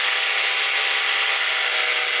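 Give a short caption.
Weight-shift trike's engine droning steadily at climb power, one even pitch throughout.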